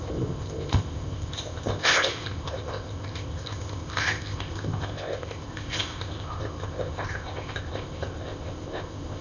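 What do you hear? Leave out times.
Close-up eating sounds: chicken meat being torn apart by hand, bitten and chewed, with scattered wet clicks and crackles that cluster in short bursts, over a steady low hum.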